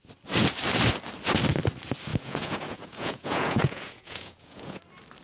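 A sheet of paper rustling and crinkling close to the microphone as it is handled and folded by hand: a run of sharp, crackly rustles that fades out after about four seconds.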